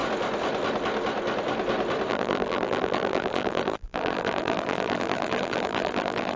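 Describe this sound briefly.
Wire nail making machine running, a continuous fast mechanical clatter of rapidly repeating strokes.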